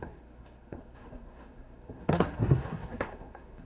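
Wooden trim molding being worked into place against the base of a kitchen cabinet: scattered light knocks and scrapes, with a louder cluster of knocks a little past halfway.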